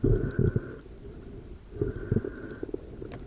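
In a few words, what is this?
underwater noise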